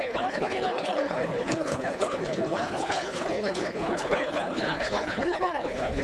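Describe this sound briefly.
Many people talking at once: a steady, loud babble of overlapping voices, with no single speaker standing out.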